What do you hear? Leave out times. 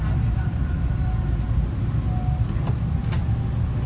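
Steady low rumble inside a crowded subway car.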